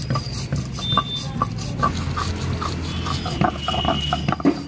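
Coriander and cumin seeds being ground on a flat stone slab (shil) with a stone roller (nora): stone rasping on stone as the roller is worked back and forth, with many small sharp cracks as the seeds are crushed.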